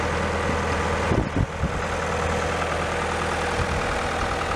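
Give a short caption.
John Deere 2120 tractor's four-cylinder diesel engine running steadily at idle.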